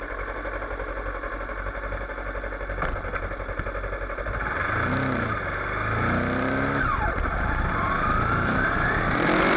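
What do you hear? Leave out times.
Kawasaki Ninja 250R parallel-twin engine idling steadily.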